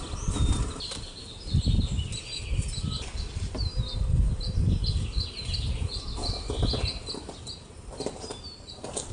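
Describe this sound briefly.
Uneven rustling and low rumbling noise as zucchini are picked among the plants, with small birds chirping high and often in the background.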